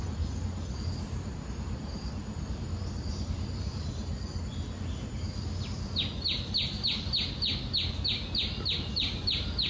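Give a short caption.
Forest ambience: a steady low rumble, a thin steady high whine and scattered faint chirps.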